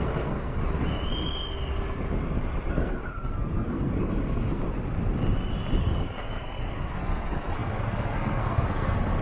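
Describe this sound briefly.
Motor scooter being ridden along a city road: engine hum with tyre and road noise and wind rushing over the microphone, amid passing traffic.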